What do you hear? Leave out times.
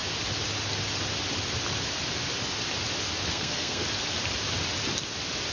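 Rain on a moving car: a steady, even hiss, with faint drop ticks and a low road rumble underneath.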